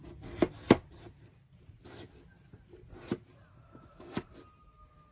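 Kitchen knife chopping a peeled potato into small cubes on a plastic cutting board: several sharp knocks at uneven intervals, the loudest about a second in.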